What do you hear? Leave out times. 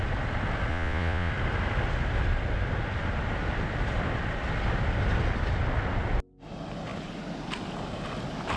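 Train running along the rail line, a steady heavy rumble.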